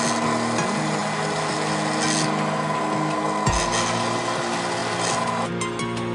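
Benchtop drill press running with a steady motor hum while its bit bores into a wooden plank, with a scraping, rasping cut through the wood. There is one sharp knock about three and a half seconds in.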